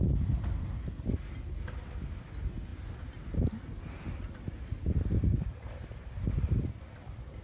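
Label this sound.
wind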